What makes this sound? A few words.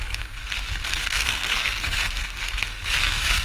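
waterfall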